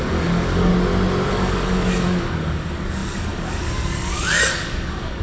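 Motors and propellers of a GEPRC CineLog35 FPV cinewhoop whining at a distance, with a quick rise in pitch about four seconds in as the throttle is punched, over a low steady hum.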